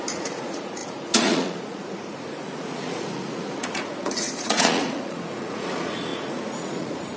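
Steady hum of a wall air conditioner, with a few brief rustling and clicking handling sounds as a comb and hands work through a dog's face hair: the loudest about one and a half seconds in, and a cluster around four to five seconds in.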